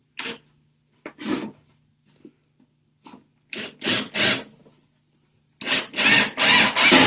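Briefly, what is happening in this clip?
Cordless drill driving a wood screw into pine, run in short bursts with pauses between them. The bursts grow longer and louder.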